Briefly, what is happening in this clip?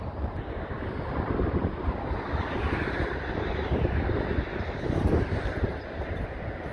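Gusty wind buffeting the microphone: an uneven, low rushing noise that swells and dips in gusts.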